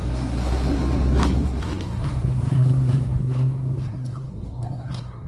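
A motor vehicle's engine passing, a low rumble that swells, peaks twice and fades away, with a few crisp chewing clicks of someone eating raw vegetables.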